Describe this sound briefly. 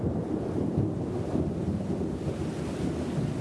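Thunderstorm.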